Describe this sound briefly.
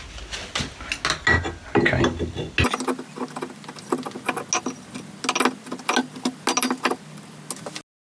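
Cast-iron parts of a Stanley No. 8 jointer plane clicking and knocking together as the frog is handled and fitted onto the plane body.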